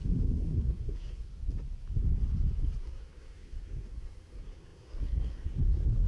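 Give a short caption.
Wind buffeting the microphone in gusts.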